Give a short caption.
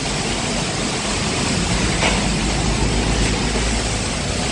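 Steady rumbling background noise.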